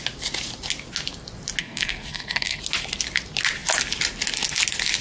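Packaging crinkling and rustling with irregular sharp crackles as small accessories are unwrapped and handled.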